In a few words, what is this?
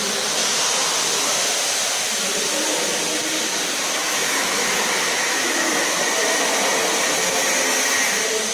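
machinery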